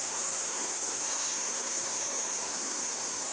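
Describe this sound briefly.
Shallow mountain stream rushing over rocks and small cascades, a steady noise of running water.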